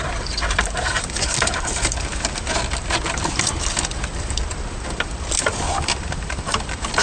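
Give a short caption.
Scattered light clicks, taps and rattles of plastic wiring connectors and the car radio's metal casing being handled while the radio's harness plugs are unplugged, with a few sharper clicks now and then.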